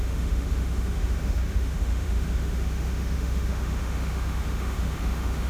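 Car engine idling steadily, a low rumble with a faint steady hum.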